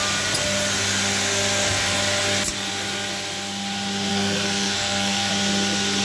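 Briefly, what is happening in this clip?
Brandt edge banding machine running: a steady motor hum under a broad rushing noise of its spinning units and dust extraction.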